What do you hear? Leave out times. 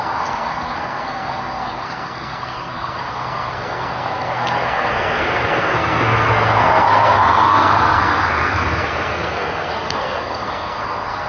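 A vehicle passing at a distance.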